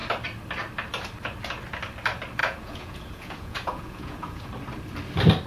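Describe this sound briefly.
Irregular small clicks and taps of handled bicycle parts as a plastic fork spacer is fitted around the quick release into the fork ends.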